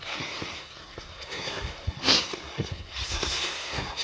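Footsteps of walkers in trail shoes on stone flagstones and rocky ground, hard taps at about two a second, with a short rushing burst a little over two seconds in.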